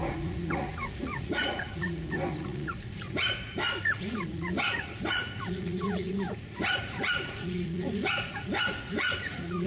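Young beagle puppies whimpering and squeaking, a run of short, high cries that slide down in pitch, with some lower held grunting sounds between them.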